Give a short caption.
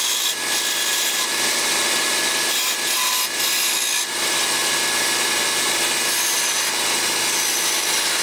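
Wood lathe running steadily while a hand-held turning chisel cuts the spinning wooden blank, a continuous scraping hiss over the lathe's hum.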